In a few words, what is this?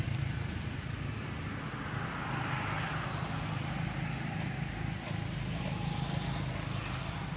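vehicle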